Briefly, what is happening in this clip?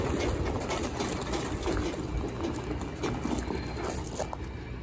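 Gravel crunching under the knobby tires of a hand-pulled trailer tow dolly as it rolls, mixed with footsteps on the gravel: a steady rough rumble with many small irregular clicks of stones.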